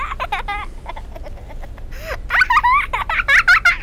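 Laughter: a run of voiced laughing that grows louder in the second half.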